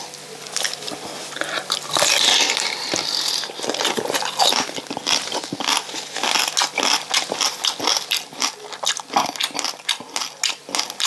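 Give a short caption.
A person biting and chewing crispy deep-fried pork belly (bagnet), its crackling skin crunching in a dense run of sharp crunches, with louder bites now and then.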